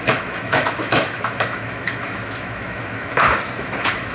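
Slime being kneaded and stretched by hand, pressed into a bubble: a string of short sticky clicks and smacks, the loudest about three and a half seconds in.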